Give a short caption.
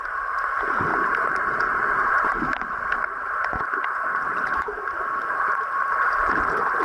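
Underwater sound picked up by a camera in its waterproof housing: a steady muffled hiss with many scattered clicks and a few low thuds.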